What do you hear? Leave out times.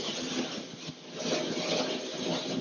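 Steady rushing-water and wind noise from a water-skiing run behind an electric ski boat, heard as film soundtrack played over a hall's speakers.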